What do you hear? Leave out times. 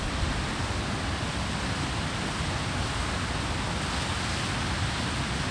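Water pouring over a weir: a steady, even rush of falling water with no separate splashes or changes.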